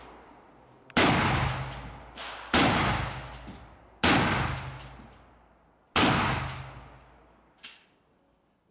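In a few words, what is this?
gunshot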